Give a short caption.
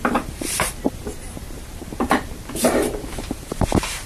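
Hands handling a miniature model bus: scattered clicks and taps on its body and small parts.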